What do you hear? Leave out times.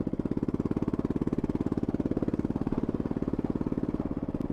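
Motor scooter engine running steadily while being ridden, heard close up from the handlebars.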